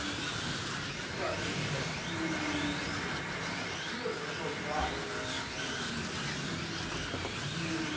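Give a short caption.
Several electric slot cars with Rush 36/38k-class motors racing around the track: a steady high motor whine with quick rising and falling pitch sweeps over and over as the cars speed up and slow down. Voices chatter underneath.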